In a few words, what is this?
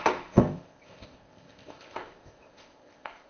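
hammer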